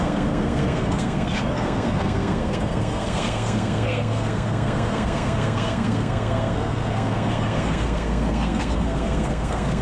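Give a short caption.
Intercity bus at highway speed heard from inside the cabin: a steady low engine drone with tyre and road noise.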